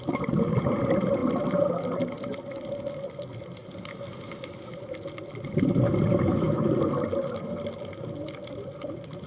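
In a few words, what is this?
scuba bubbles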